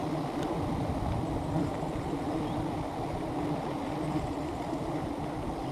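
A swarm of wild honeybees buzzing around their exposed comb as it is cut, a steady, dense drone with a wavering hum.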